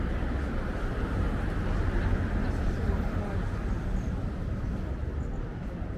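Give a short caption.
City street sound.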